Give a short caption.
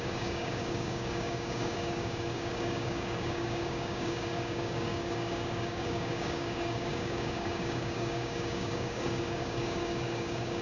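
Cessna 172's piston engine and propeller droning steadily, heard inside the cabin through final approach, touchdown and landing roll.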